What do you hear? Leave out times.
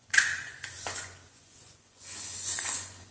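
Handling noise from toy RC vehicles being picked up and moved by hand.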